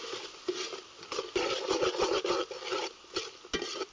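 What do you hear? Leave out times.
Sliced shallots, garlic and lemongrass sizzling in hot oil in an aluminium pot while a metal ladle stirs and scrapes them.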